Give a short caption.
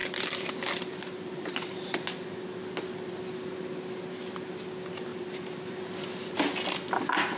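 Foil wrapper of a trading-card pack being torn open and crinkled by hand.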